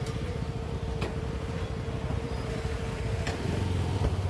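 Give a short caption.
Motorcycle and scooter engines running at low speed as the riders pull in and park, a steady low rumble with a constant whine over it and a few sharp clicks.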